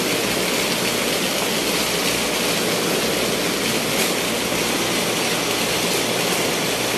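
Ice-making machinery in an ice plant running with a loud, steady noise.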